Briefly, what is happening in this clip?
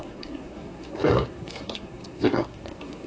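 A person gulping a fizzy Milkis and blue lemonade drink from a plastic cup of ice.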